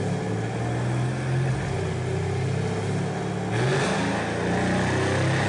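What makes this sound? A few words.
car exhaust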